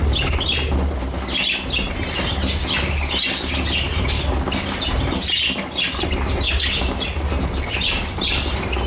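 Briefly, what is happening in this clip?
A flock of budgerigars chirping and chattering in busy spells that swell and ease, over steady pecking and rustling as they eat seed mix from trays.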